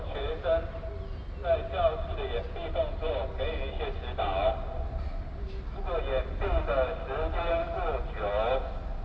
三灣國小, Sanwan Township - In the square of the temple
School for earthquake drills, Bird call, Traffic sound, Binaural recordings, Sony PCM D100+ Soundman OKM II